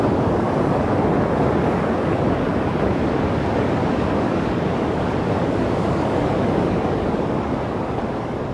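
Steady rush of sea surf and wind on a shoreline, fading out near the end.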